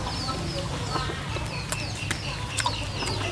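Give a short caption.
Chickens clucking amid many short, high bird chirps and repeated trilled notes, with a few sharp clicks.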